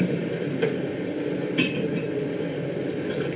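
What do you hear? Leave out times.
Steady low rumble of a boat's engine at sea, with short high squeaks and clinks scattered through it.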